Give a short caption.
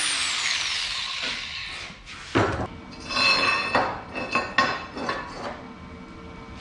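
Handheld angle grinder grinding the edges of small drilled steel plates. Its pitch sags repeatedly as it is pressed into the work, with short breaks between passes.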